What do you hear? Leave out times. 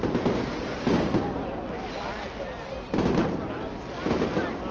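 Aerial fireworks bursting.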